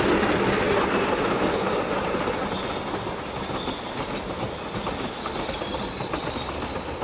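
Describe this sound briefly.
Narrow-gauge railway carriages rolling past on the track, their wheels clicking over the rail joints.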